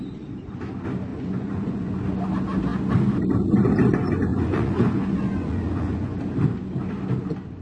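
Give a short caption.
Doosan DX225LCA excavator's diesel engine running steadily, with scattered knocks and clatter as the machine works on the self-loader truck's deck.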